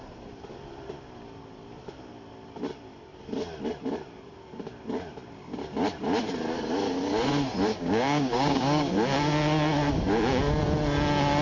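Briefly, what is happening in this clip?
Dirt bike engine heard from the rider's own helmet, revving up and down again and again as the throttle is opened and closed.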